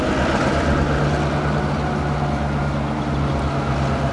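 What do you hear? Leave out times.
EMD GP9 diesel locomotives, two-stroke V16 engines, working as they haul a loaded stone train toward the listener.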